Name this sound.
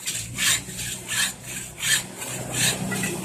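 saw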